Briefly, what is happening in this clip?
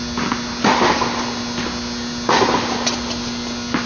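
Tennis balls struck by racket strings and bouncing on a hard indoor court.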